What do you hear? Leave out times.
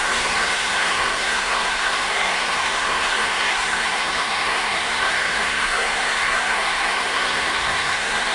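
Handheld hair dryer running steadily, a rush of air with a steady whine, used to dry a thin, water-thinned layer of acrylic paint on a canvas.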